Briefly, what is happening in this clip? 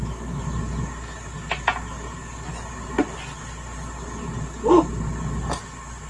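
Steady low hum of a countertop air fryer running, with a few soft clicks and taps of kitchen utensils on the counter and a steel bowl.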